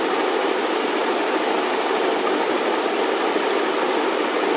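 Steady, even hiss of background noise with no distinct events, like a fan or room noise picked up by the microphone.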